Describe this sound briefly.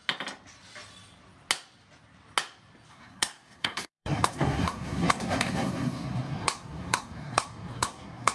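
Hand hammer striking a red-hot steel sword blade on a steel post anvil, with sharp metallic blows.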